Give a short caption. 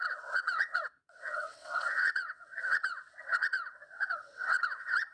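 Partridges calling.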